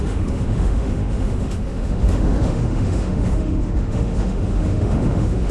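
Cabin noise of a four-wheel-drive car driving over snow-covered sea ice: a steady low engine and tyre rumble, with a single thump about two seconds in.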